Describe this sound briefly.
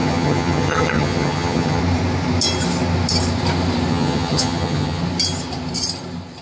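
A metal spatula scraping and clinking against an aluminium kadai while stirring.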